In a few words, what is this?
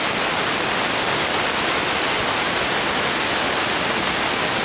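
hiss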